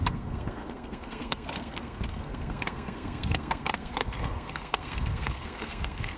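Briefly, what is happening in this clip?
Mountain bike riding fast down a forest singletrack: knobby tyres rolling over dirt, roots and stones with a continuous low rumble, and the bike rattling in many short sharp clicks as it goes over the bumps.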